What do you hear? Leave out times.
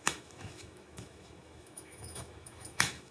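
Kitchen knife cutting through a peeled bottle gourd, knocking on the plate beneath as each cut goes through.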